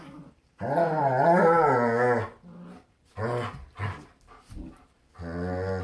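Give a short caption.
German Shepherds growling in play as the adults wrestle with their puppy.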